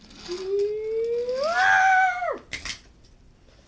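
A single long wordless vocal sound that rises slowly in pitch, holds, then drops away, followed by a brief clatter.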